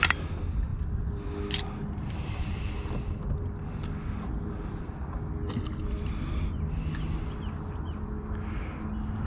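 Wind rumbling on the microphone over open water, with a faint steady motor hum underneath and a few light knocks.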